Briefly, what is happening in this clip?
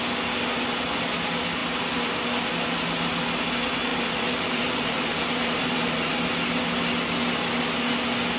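Crepe two-for-one (TFO) twisting machine running at full speed, its hundreds of spindles spinning: a steady whirring hiss with a constant low hum underneath.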